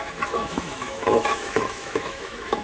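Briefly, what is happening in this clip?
Metal spoon stirring a spiced masala in a pressure cooker, clinking and scraping against the pot at irregular moments, while the masala sizzles in the hot pot.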